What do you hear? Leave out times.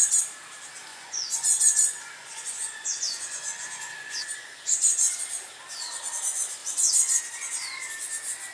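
Outdoor nature ambience: insects buzzing in high-pitched pulsing bursts.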